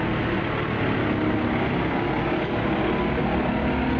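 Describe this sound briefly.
Go-kart engines running at speed on the track, a steady drone with faint shifts in pitch as karts pass.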